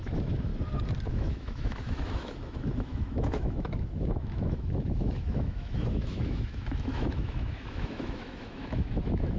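Wind rushing over the camera microphone of a mountain bike riding a dirt singletrack, with tyres rolling over dirt and rock and frequent short knocks and rattles from the bike on the rough ground.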